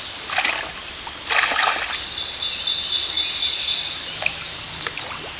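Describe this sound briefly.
A hooked brook trout splashing and thrashing at the surface of a stream.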